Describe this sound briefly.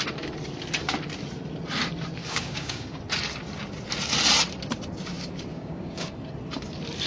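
Spray-paint cans hissing in short bursts.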